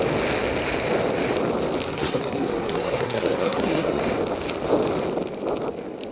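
Wind rushing over the camera microphone as a snowboard slides fast through deep powder: a steady, loud rushing noise that eases off near the end as the rider slows.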